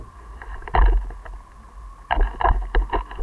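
Irregular underwater clicks and knocks picked up by a submerged camera, in a short cluster about a second in and a longer run from about two and a half seconds, over a faint steady hum and low rumble.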